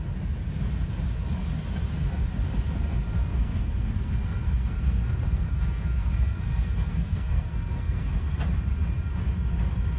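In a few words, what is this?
freight train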